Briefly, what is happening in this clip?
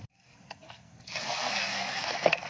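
A kitchen knife tapping on a wooden chopping board, cut off suddenly.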